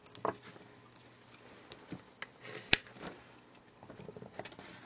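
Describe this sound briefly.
A plastic card scraped across a metal nail-stamping plate to clear off the excess polish: scratchy scraping with scattered light clicks and taps.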